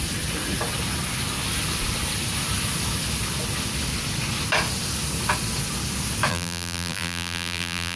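Bacon sizzling steadily in a frying pan, with four sharp clicks of metal tongs against the pan about halfway through.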